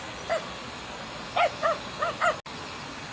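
A dog barking in short high yaps: one about half a second in, then four in quick succession about one and a half seconds in, over steady background noise.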